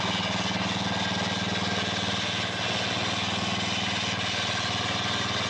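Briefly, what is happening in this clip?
Small gasoline engine of a stand-mounted core drill running steadily while the water-fed bit cuts an 8-inch hole in concrete.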